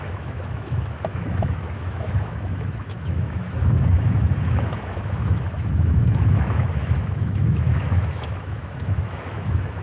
Toft ferry terminal, Shetland Islands, UK - Listening to the seabirds while waiting for the ferry to Yell
I was waiting for the ferry to Yell at the Toft terminal, and as I sat in my car, I realised how amazing the seabirds sounded all around me, so I stuffed my Naiant X-X microphones out of the windows of the car and sat inside listening through these microphones and the FOSTEX FR-2LE to the birdsong around me. It was a sunny day, not bad weather at all, but as you can hear there was something of a breeze.